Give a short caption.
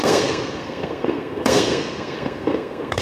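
Cutting Edge Fireworks 'Gunsmoke' multi-shot fireworks cake firing shot after shot.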